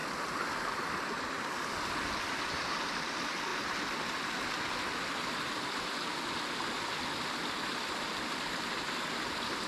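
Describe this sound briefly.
A small creek waterfall spilling over a stacked-stone dam: a steady rush of falling water.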